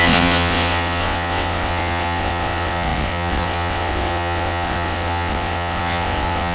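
Steady low hum under a constant outdoor background noise, with a brief louder knock about three quarters of half a second in.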